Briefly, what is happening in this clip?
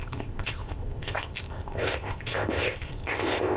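A person chewing and biting into braised meat on the bone close to a clip-on microphone: irregular wet smacks, bites and small crunches throughout. A steady low hum runs underneath.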